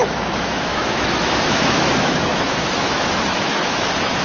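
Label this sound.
ocean waves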